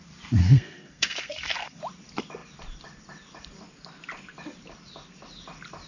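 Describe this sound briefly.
Scattered splashes and drips of muddy water as rice seedlings are pushed into a flooded pond by hand, over a quiet outdoor background.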